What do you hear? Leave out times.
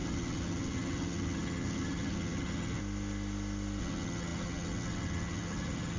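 Steady electrical mains hum, a low buzz with a faint hiss under it and no change throughout.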